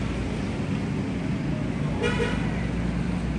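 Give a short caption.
Steady low hum of a running engine.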